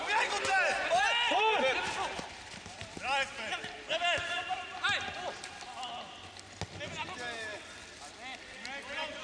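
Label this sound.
players shouting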